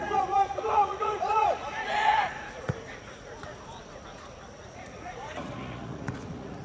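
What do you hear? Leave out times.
Players shouting and calling across a soccer field, distant and indistinct.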